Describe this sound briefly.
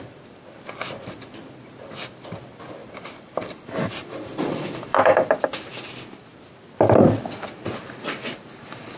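Skew knife cutting and pressing into softwood.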